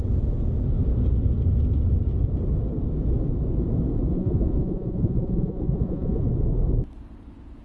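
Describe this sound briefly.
Automatic car wash's air dryers blowing, a steady loud rumble heard from inside the car's cabin.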